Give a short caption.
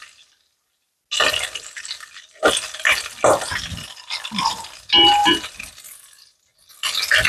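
Corn tortilla tacos sizzling and crackling in hot vegetable oil as metal tongs turn them over, in about five bursts with clicks and a short metallic clink of the tongs against the pot.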